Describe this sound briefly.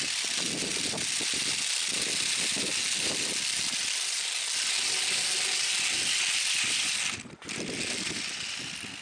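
Dual-motor toy RC rock crawler's small electric motors and gearboxes whirring as it drives.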